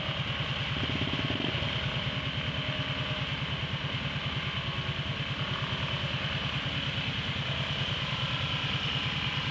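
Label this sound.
ATV engine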